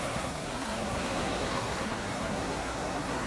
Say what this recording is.
Soundscapes > Nature
Heavy seawaves - Side - 14 06 2015 - 21h21
Lightly edited. Enjoy! And a happy new year.
Field-Recording, Sea, Side